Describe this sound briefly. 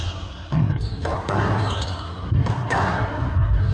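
A squash rally.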